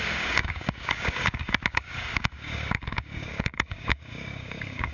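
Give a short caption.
Motocross dirt bike engine, heard from on the bike, revving up and down hard as it is ridden over a dirt track.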